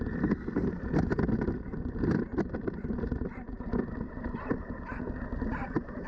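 A 4WD brushless-motor RC car (JLB Cheetah) driving over dry grass, heard from a camera mounted on the car: a steady noise of motor, tyres and shaking chassis with scattered sharp clicks and rattles, and wind on the microphone.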